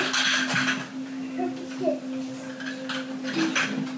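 Children playing on a wooden floor: quick footsteps and small knocks and clatters, loudest in the first second and again near the end, with brief faint child vocal sounds, over a steady low hum.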